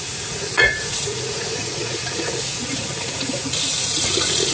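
Kitchen tap running into a sink, with one sharp clink about a second in; the water grows louder near the end.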